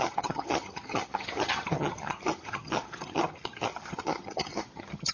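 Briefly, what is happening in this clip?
Close-miked eating sounds: a man slurping cheese-coated spicy noodles and chewing them with wet mouth smacks and many small clicks.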